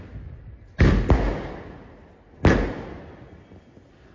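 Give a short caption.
A 60-shot aerial fireworks cake firing.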